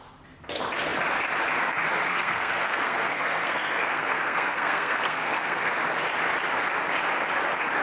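Small audience clapping: the applause starts suddenly about half a second in and goes on at an even level.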